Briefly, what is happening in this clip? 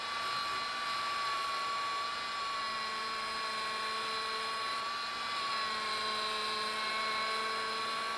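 EMAX 2204 brushless outrunner motor spinning under power with a steady high whine, a file held against its spinning aluminium bell to shave it for balancing.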